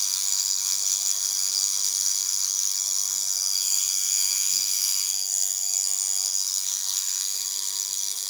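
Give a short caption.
Tattoo machine buzzing steadily as it lines a tattoo.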